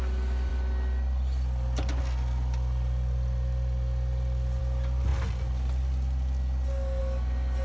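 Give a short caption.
Skid loader engine running steadily as it carries straw bales in its bucket.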